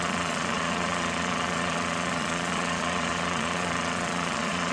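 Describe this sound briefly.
16mm film projector running: a steady mechanical whir of its motor and film transport, with a constant hum and no change in speed.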